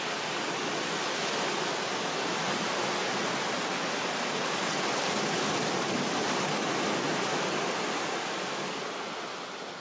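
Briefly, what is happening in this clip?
Small waves rolling in and breaking gently on a sandy beach.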